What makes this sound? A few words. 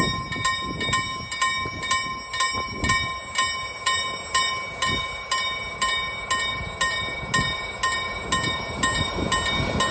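freight train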